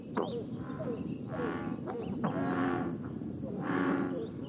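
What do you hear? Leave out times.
American bullfrogs croaking: a chorus of deep calls repeated throughout.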